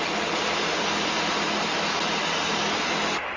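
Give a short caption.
Steady cockpit noise of a Czech Sport Aircraft SportCruiser (PS-28) in cruise flight: its Rotax 912 engine and the rushing airflow blend into an even hiss.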